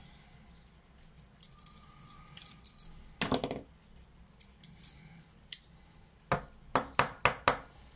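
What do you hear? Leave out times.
Small metal clicks and taps from the parts of a Saffa 10 pocket lighter being handled and worked by hand, scattered and irregular.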